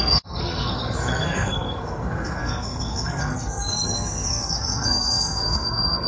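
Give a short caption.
Several songbirds singing at once, a mix of chirps, trills and clear whistled notes, over a steady low rumble.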